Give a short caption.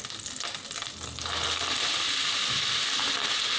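Butter sizzling gently as it melts in a stainless steel pot.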